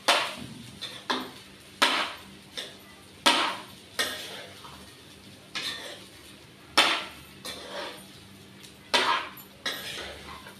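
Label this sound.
spoon and pan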